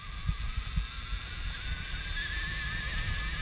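Electric motor of a 2018 Alta Redshift MXR dirt bike whining under way. Its pitch rises about one and a half seconds in as the bike speeds up, over a low rumble with knocks from wind and the trail.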